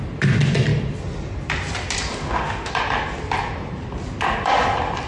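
Hands tapping and knocking on a textured plastic mat: a series of irregular light taps, some with a brief ring, with a louder knock and thud about half a second in and another near the end.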